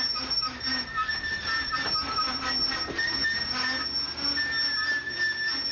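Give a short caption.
Steel wheels of a passenger train squealing on the rails as the cars roll by: a high steady squeal with other squealing tones wavering in and out, over a low rumble and repeated knocks from the running gear.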